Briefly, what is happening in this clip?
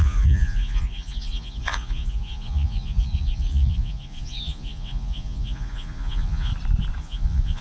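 Birds chirping and trilling in the open air beside a pond.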